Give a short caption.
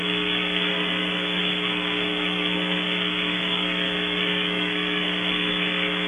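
Steady electrical hum with a buzz of evenly spaced overtones and a constant hiss from the nest camera's audio line.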